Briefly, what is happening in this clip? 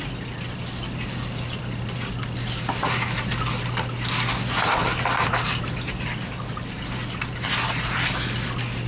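Paper pages of a softcover colouring book being turned and smoothed by hand.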